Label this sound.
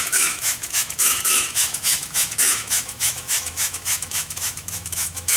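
spray bottle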